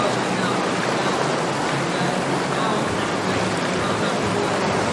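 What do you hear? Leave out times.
Steady rushing of white water pouring through an artificial slalom course's rapids.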